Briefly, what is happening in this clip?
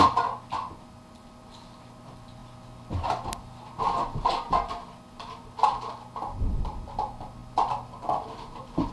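Two boxer dogs playing rough: irregular thumps, knocks and scuffling of paws and bodies.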